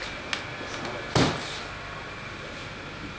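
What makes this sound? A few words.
man's shout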